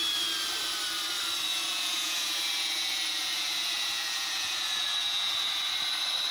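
JETPOL GTM100 micro turbojet spooling down at near-zero thrust: its high turbine whine falls steadily in pitch over an airy hiss, then holds at a steady high whine near the end.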